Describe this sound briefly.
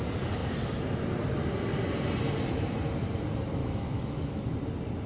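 Steady rumble and wheel noise of trains passing close by: a freight train of tank wagons rolling past, joined by a double-deck regional electric train running by on the nearer track.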